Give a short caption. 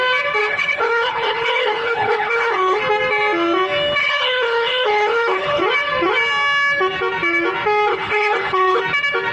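Tour bus's basuri-type telolet air horns playing a continuous tune, note after note.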